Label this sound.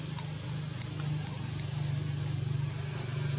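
vehicle engine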